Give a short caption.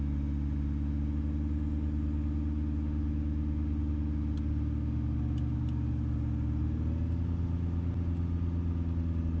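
Kitfox light aircraft's engine and propeller running at low power.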